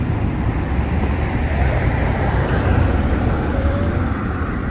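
Road traffic noise from the adjacent street: a steady hiss of tyres and engines, swelling as a car passes about halfway through.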